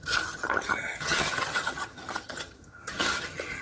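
Chair packaging being handled: cardboard and plastic wrap rustling, with a few sharp knocks, the loudest about half a second in.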